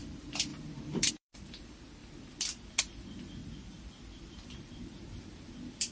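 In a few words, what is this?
packet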